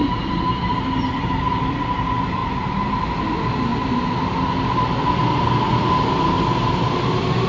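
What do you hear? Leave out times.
Taiwan Railway EMU500-series electric multiple unit pulling out of an enclosed station.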